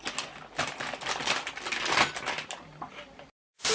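Crunchy Doritos tortilla chips being chewed, with the chip bag rustling, a dense run of irregular crackles for about three and a half seconds. After a brief drop to silence, a TV-static transition effect starts near the end: a loud steady hiss with a steady tone.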